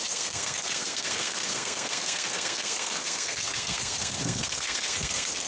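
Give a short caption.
Steady rain-like hiss throughout, with a few faint low knocks from handling.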